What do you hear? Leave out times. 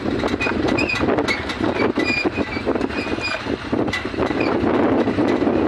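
Wind buffeting the microphone: a loud, rough rumbling noise full of crackles, with short high chirps scattered through the first part.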